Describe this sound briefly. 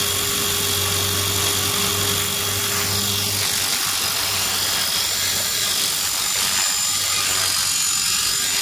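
Align T-Rex 450 electric RC helicopter spooling up.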